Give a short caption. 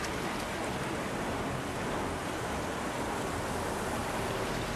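Khlong Saen Saeb canal passenger boat's diesel engine running close by, with churning canal water.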